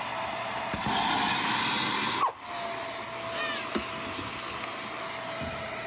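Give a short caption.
Hart stick vacuum running steadily with a constant motor whine while its bare wand sucks white powder out of carpet.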